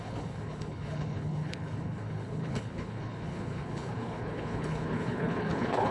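Cat crunching dry kibble close up, a few faint crunches and then a louder cluster of crunches near the end, over a steady low rumble of vehicle traffic.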